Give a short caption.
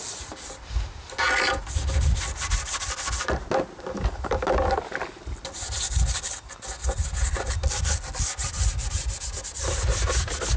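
Nylon brush scrubbing a plastic car trim panel and its rubber seal with soapy water, in repeated back-and-forth strokes with a few short pauses.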